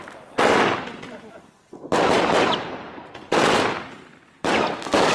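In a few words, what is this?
firework battery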